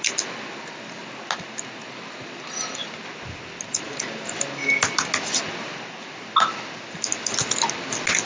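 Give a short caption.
Typing on a computer keyboard: a few scattered single clicks.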